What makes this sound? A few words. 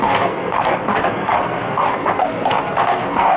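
horse hooves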